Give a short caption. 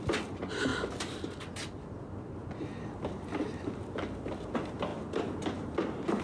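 Footsteps on concrete paving.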